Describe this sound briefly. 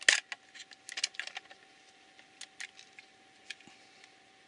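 Irregular clicks, taps and knocks of hard plastic parts as a KO Propo EX-1 RC transmitter is handled and taken apart by hand, with a few louder snaps scattered through.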